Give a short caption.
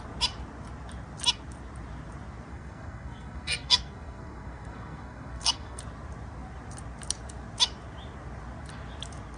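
Zebra finches giving short, sharp calls, single or in quick pairs, scattered irregularly over a steady low hum.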